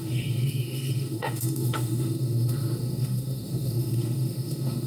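A few light clicks of wooden skewers knocking against a pan as skewers of chicken tikka are laid in it, about three in the first two seconds, over a steady low hum.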